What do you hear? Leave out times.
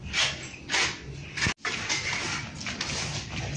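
Soft-bristled broom sweeping across porcelain floor tiles: repeated short brushing strokes.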